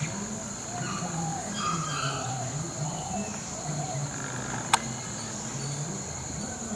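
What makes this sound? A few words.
hornbill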